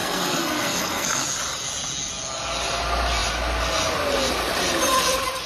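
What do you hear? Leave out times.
Sur-Ron electric dirt bike passing, its motor and drivetrain whining in pitches that fall several times as it slows under front braking, with tyre hiss on the road.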